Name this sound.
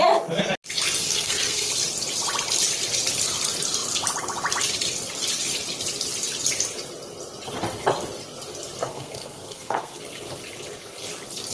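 water tap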